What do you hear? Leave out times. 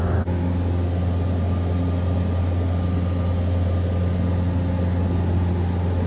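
Cessna F152's four-cylinder piston engine and propeller droning steadily in cruise flight, heard from inside the small cabin.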